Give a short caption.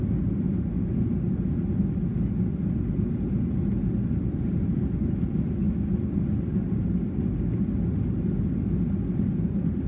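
Cabin noise of a Boeing 737-800 at takeoff thrust: the CFM56 turbofan engines and airflow make a steady, loud, low-pitched noise heard from inside the cabin through liftoff and the initial climb.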